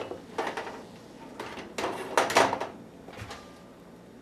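Heavy cast iron Dutch oven lid being handled and lifted off the pot: four scraping, knocking metal-on-metal sounds, the loudest about two and a half seconds in.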